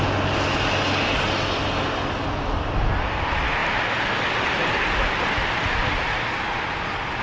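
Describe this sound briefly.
A pack of racing bicycles sweeping past.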